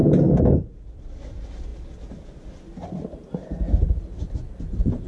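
Sand sealer being rubbed onto a piece of wood, with handling noise: a loud burst of rubbing right at the start, then soft irregular knocks and rustling from the wood being moved about.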